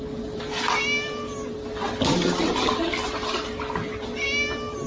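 A kitten meows twice, two short falling calls, one about a second in and one near the end. Between them a sharp knock about two seconds in is followed by milk splashing as it pours from a tipped jug into a plastic tub.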